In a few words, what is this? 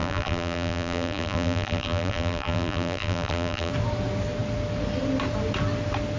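computer keyboard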